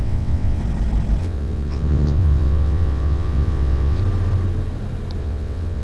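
Low engine-like rumble. A steady low hum comes in about two seconds in and fades out near the end, with a few faint ticks.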